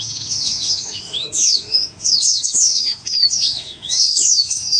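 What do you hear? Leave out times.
A flock of white-eyes (pleci) chirping and twittering together in rapid, overlapping high notes.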